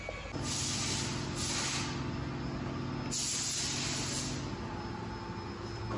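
Rupes machine polisher motor running steadily, starting about half a second in, with three short hisses over it; the third, near the middle, is the loudest.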